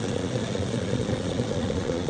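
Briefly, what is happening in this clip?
SNCF X 2800 diesel railcar's engine running with a steady drone as the railcar set pulls away, with a few faint clicks over it.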